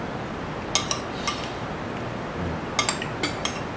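Metal cutlery clinking against a plate while eating: three short clinks about a second in, then four more around three seconds in, each with a brief bright ring.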